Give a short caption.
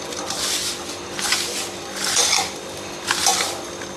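Hands working a crumbly atta-laddoo mixture in a stainless steel plate, scraping and rubbing it against the steel.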